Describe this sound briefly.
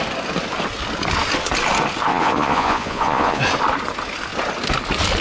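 Specialized Turbo Levo e-mountain bike descending a rough dirt trail: tyres rolling over dirt and rock with a steady low rumble, and irregular sharp knocks and rattles from the bike as it hits rocks.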